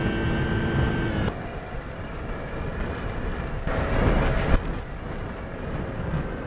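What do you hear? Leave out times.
Model airplane's motor running at a steady pitch, heard from the onboard camera over wind noise.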